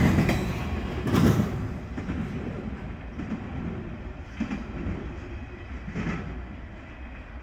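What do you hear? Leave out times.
Double-stack intermodal freight train's well cars rolling past.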